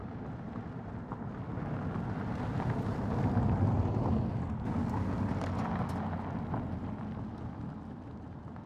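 2020 Toyota Corolla sedan driving past on a dirt road. Tyre and engine noise swells to a peak about three and a half seconds in, then fades as the car moves away.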